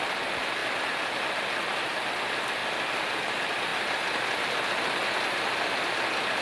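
Steady, even rushing of water, with no pitch or rhythm to it.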